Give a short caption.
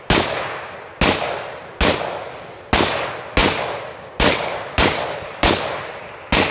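AR-style semi-automatic rifle fired in rapid, steady succession.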